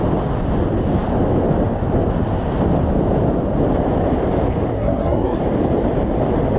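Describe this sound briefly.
Wind rushing over the microphone of a Honda CB500X motorcycle on the move, with the parallel-twin engine's low note underneath.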